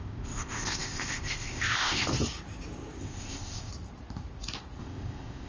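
A page of a hardcover picture book being turned by hand: paper rustling for about two seconds, with one louder swish in the middle, then a single short tap a little later.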